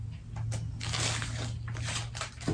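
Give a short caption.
Paper foundation pieces and fabric strips rustling and crinkling in irregular bursts as they are handled and sorted.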